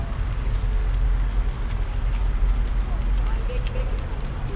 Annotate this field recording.
Entrance to mall. Recorded with Sennheiser ambeo headset.